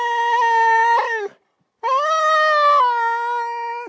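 Husky talking at a rabbit: two long, drawn-out, howl-like calls. The first ends about a second in, and the second starts half a second later and steps down in pitch partway through.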